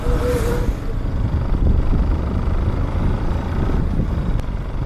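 Motorcycle running at road speed, heard from a helmet-mounted camera, with heavy wind rumble on the microphone. An oncoming truck passes close by within the first second.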